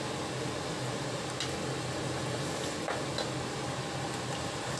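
Steady electrical hum of an induction cooktop under a steel pan. A faint tick, then two sharp knocks about three seconds in, the first the loudest, as a wooden spatula is moved against the pan.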